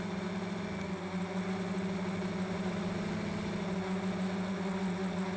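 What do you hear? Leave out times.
Multicopter's electric motors and propellers buzzing loudly, heard from a camera mounted on the copter itself; the pitch swells and sags as the motors speed up and slow down. A thin steady high whine runs under it.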